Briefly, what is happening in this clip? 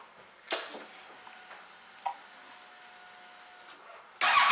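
Yamaha FJR1300A motorcycle switched on and started.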